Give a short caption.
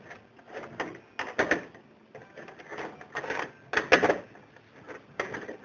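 Handling clatter from black plastic parts and metal rods being fitted together and set down on a table.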